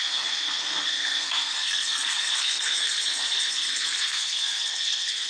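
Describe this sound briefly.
Steady chorus of insects in tropical forest: a continuous high buzz with a fast, fine pulse and an even level, with a couple of faint ticks.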